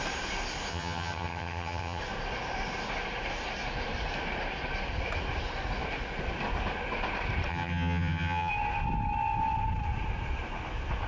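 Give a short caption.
A ChME3 diesel shunting locomotive is running past.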